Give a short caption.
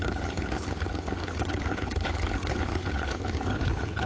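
Toy Lego train running along plastic track: a steady electric-motor hum and whine with a fast, uneven run of clicks from the wheels over the track joints.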